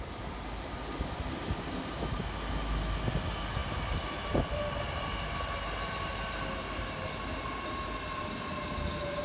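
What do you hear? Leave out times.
A Great Western Railway Class 802 intercity train passing through a station: a steady rumble of wheels on rail, with several high whining tones that fall slowly in pitch as it passes.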